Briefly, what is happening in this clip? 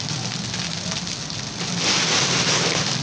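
Chicken fried rice frying in a wok over a gas burner: a steady sizzle.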